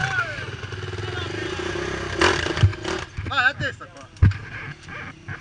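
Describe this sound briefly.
Off-road enduro motorcycle engine running and revving unevenly as the bike climbs a rutted, muddy trail, with sharp knocks and clatter from the rough ground.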